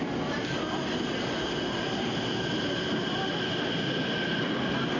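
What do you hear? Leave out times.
Keikyu 1000-series electric trains in an underground station: the first runs along the platform with a steady rumble.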